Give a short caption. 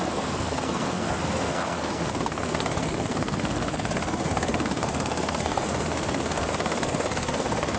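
Sikorsky H-60 Seahawk navy helicopter running: a steady, loud rush of rotor and turbine engine noise.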